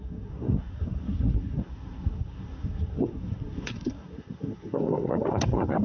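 Wind rumbling on the microphone, with a sharp click about three and a half seconds in as an iron strikes a golf ball, and a second click near the end as the wind noise grows louder.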